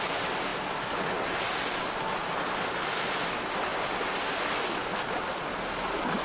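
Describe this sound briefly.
Wind buffeting the microphone over rushing, splashing water from a fast motor yacht's bow spray and wake, with a gusty rise and fall.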